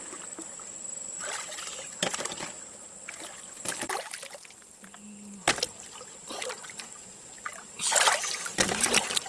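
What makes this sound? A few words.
water splashing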